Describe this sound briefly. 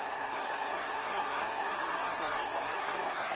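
Football stadium crowd roaring as a late goal goes in.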